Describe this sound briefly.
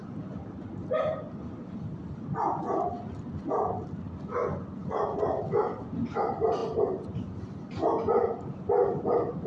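Dogs barking in the kennels of an animal shelter.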